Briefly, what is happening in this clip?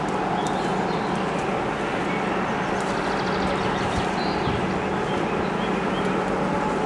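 DB class 225 diesel-hydraulic locomotive hauling a gravel train, approaching under power.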